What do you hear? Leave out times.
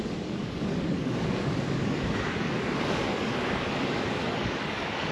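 Surf breaking and washing up a sand beach in gale-force wind, with wind buffeting the microphone.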